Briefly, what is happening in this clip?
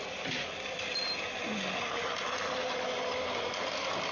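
Battery-powered toy train modelled on a KAI diesel locomotive running around its plastic track: the steady whir of its small electric motor.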